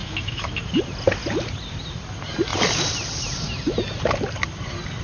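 Waterside outdoor ambience: a steady, high, pulsing insect-like buzz with scattered short rising chirps, and a brief rushing, splash-like noise about two and a half seconds in.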